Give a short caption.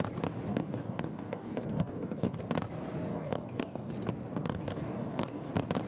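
Fireworks display.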